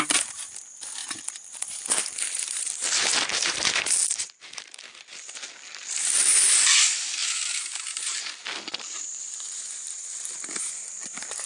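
Dry leaves, twigs and brush crackling and rustling underfoot and against the phone as someone walks through scrub, with the scrape and bump of the phone being handled. About six and a half seconds in there is a single loud rushing noise lasting about a second.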